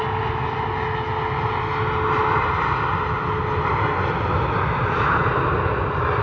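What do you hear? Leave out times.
Boeing 717's two rear-mounted Rolls-Royce BR715 turbofans spooling up to takeoff thrust.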